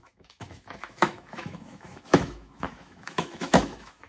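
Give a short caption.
Cardboard box being opened by hand: scissors slitting the packing tape with a rough scraping noise.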